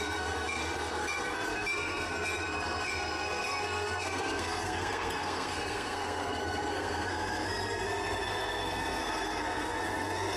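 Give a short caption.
Two diesel locomotives working hard, hauling a heavy loaded scrap train up a grade, with the engines' steady low rumble under it all.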